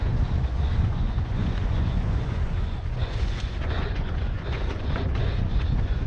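Wind buffeting the microphone with a heavy rumble, over the rattle and clatter of a mountain bike descending a rough trail at speed: tyres over dirt and rocks, with frequent chain and frame knocks. A brief higher-pitched squeak comes near the end.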